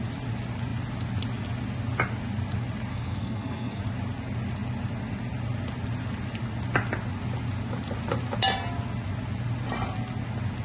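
Onions, ginger, garlic and curry leaves sizzling steadily in hot oil in a metal pan, with a few sharp clicks of a spatula against the pan. The loudest click comes about eight and a half seconds in.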